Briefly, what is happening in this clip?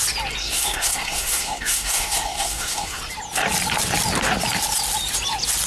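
Waterside savanna ambience: scattered short bird chirps and a recurring steady-pitched call.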